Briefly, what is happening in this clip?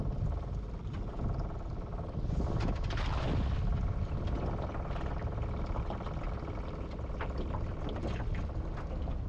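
Cast net being thrown and hauled back by hand into an aluminium dinghy.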